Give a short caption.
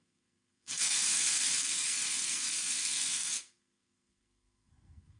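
Silence.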